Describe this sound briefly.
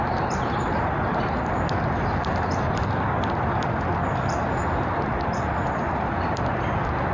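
Finches pecking at a seed tray: many sharp clicks of beaks striking and cracking sunflower seeds, with a few short, high, down-slurred chirps, over a steady background hiss.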